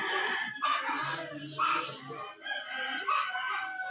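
Animal calls: short sharp calls about once a second, then a long held call of about two seconds that falls slightly in pitch near the end.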